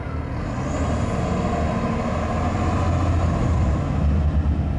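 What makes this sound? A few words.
fire engine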